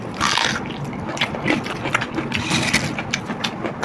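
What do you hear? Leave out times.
Close-miked eating of watered rice by hand: chewing, lip smacks and wet mouth clicks, with hands mixing and scooping the soaked rice, and a few louder slurps or bites scattered through.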